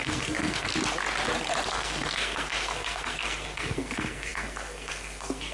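Audience applause, faint and scattered, thinning out gradually.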